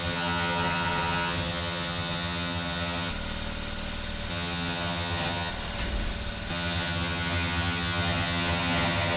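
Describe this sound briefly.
EN57 electric multiple unit pulling into the platform.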